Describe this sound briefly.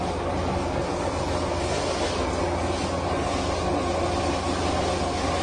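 Electric mincer-type grinder running steadily with a loud low hum, forcing yellow dough out through its plate in strands.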